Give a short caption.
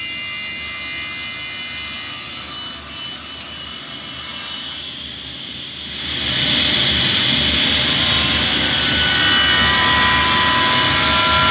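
Table saw running as a walnut end-grain cutting board is pushed through the blade, a steady machine noise with a faint whine.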